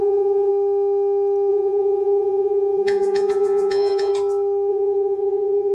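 Steady 400 Hz sine test tone from a tone generator, played through a loudspeaker, holding one pitch throughout. A little past two and a half seconds in, a brief flurry of clicks and short higher beeps sounds over it for about a second and a half.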